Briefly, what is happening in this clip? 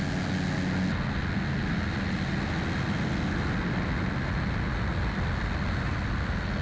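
Amphibious trike's Rotax 912 engine and pusher propeller running in flight, with wind on the microphone.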